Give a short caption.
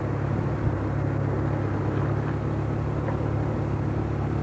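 Heavy lorry's diesel engine running at low revs under load.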